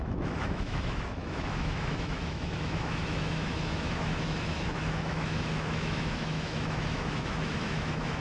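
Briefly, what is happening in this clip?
Heavy wind noise on a microphone mounted on the wing strut of an Ikarus C42 ultralight. Underneath it the engine and propeller run steadily at high power during takeoff and climb.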